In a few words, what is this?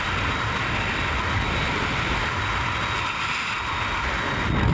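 wind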